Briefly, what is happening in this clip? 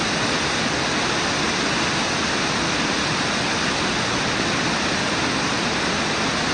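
Steady, unbroken rush of water pouring over Brooks Falls, a wide, low river waterfall.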